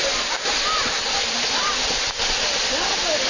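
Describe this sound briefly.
Waterfall pouring down onto people standing beneath it: a loud, steady rush of falling water, with people's voices calling out over it.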